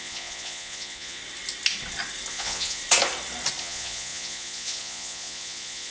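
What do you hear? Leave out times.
A shower running, a steady hiss of spraying water, with a few sharp knocks.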